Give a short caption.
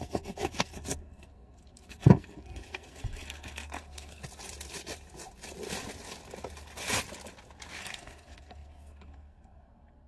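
Hands opening a mail package: scattered scrapes, rustles, tearing and clicks of packaging being handled.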